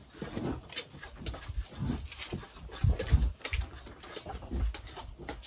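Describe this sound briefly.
Kitchen knives scraping the peel off raw cassava roots, a scatter of small scratching strokes, with irregular short low thumps and a few brief low sounds.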